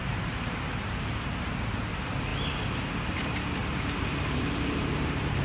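Steady outdoor background noise with a low, engine-like hum, a few faint clicks, and one short high chirp about two and a half seconds in.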